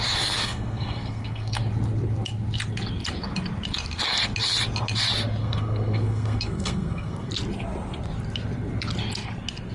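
A person eating rice close to the microphone: chewing and biting with the bowl at the mouth, with two loud slurps as mouthfuls are drawn in, one near the start and one about four and a half seconds in, and many short sharp clicks of chopsticks on the bowl.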